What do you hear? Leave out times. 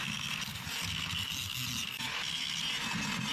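Handheld angle grinder grinding a freshly welded joint on a steel pipe post smooth.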